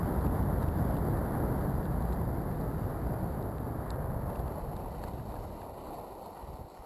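Wind rushing over the microphone of a camera carried by a skier on a downhill run, with the scrape of skis on snow. It fades toward the end.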